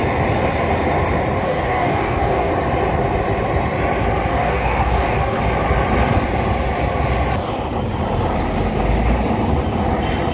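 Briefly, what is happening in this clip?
Pressurised blowtorch running steadily while it heats a ladle of metal scraps.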